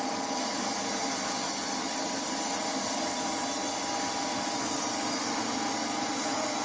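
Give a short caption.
O scale model trains running on the layout: a steady whirr of electric motors and wheels on the rails.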